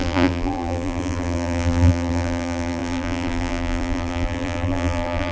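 Electric 700-class RC helicopter (PSG Dynamics Seven) flying: a steady hum from its rotors and motor, holding one pitch. A brief low knock about one and a half seconds in.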